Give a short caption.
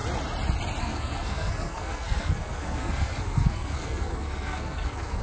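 Concrete mixer truck running with its drum turning, discharging wet concrete down its chute: a steady, unbroken mechanical noise mixed with the rush of concrete sliding out.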